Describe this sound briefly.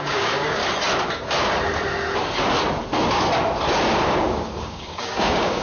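Corrugated metal sheet dragged and scraped over the concrete rim of a pork-roasting pit oven, rattling and clanging as the pit is covered.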